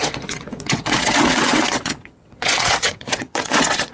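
Plastic food packets crinkling and rustling as they are handled and stacked inside a fridge, in several irregular bursts.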